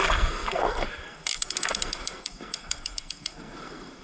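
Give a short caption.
Fishing reel clicking under load from a hooked shark.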